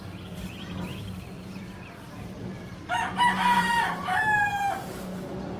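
A rooster crowing once, about three seconds in: a single crow of about two seconds in two parts, over a steady low hum.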